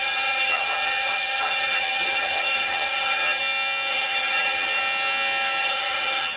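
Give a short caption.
Inside a Hankyu 8300 series electric train pulling out.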